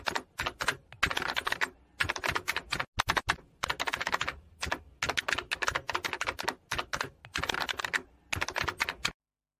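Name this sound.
clicking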